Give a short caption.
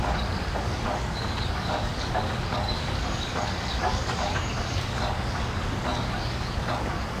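Animal and bird sounds: many short irregular calls.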